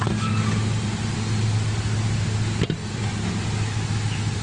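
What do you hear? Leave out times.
Peeled ears of white corn being set into a metal cooking pot, landing with about half a dozen scattered sharp knocks. A steady low hum and background noise run underneath.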